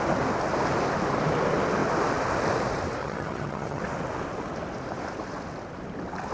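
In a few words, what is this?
surf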